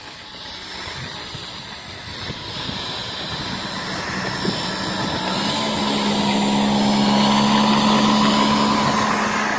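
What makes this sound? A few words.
model airplane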